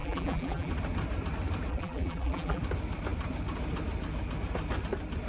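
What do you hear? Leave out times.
Miniature steam locomotive running along the track, heard from the footplate: a steady, loud running noise with a constant patter of clicks from the wheels on the rails.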